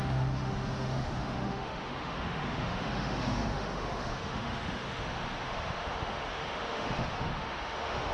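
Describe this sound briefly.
Street traffic on a multi-lane road: cars driving past with steady tyre and engine noise, swelling as vehicles go by, with wind rumbling on the microphone.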